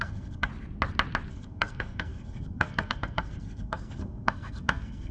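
Chalk writing on a blackboard: a quick, irregular run of short taps and scratches as the letters are stroked on.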